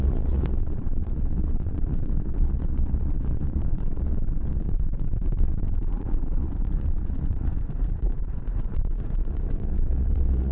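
Loud, steady low rumble of a car's engine and tyres heard from inside the cabin while driving.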